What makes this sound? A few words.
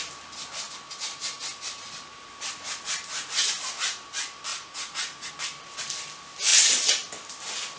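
paintbrush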